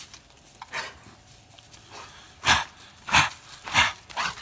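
Dogo Argentino giving about five short, sharp snorts with its nose in the snow, the louder ones in the second half. The owner takes them for sneezes from eating snow.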